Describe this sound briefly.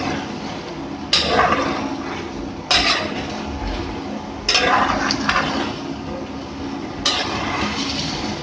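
A metal spoon stirring chicken and potatoes in a nonstick frying pan.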